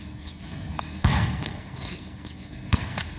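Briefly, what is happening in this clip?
Basketball bouncing on a hard outdoor court as a player dribbles.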